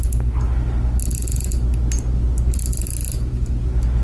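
Crown of a 1920s Waltham 12-size 15-jewel pocket watch being turned by hand to wind the mainspring: each turn gives a quick run of fine ratchet clicks from the winding mechanism, repeating about every second and a half, three or four times.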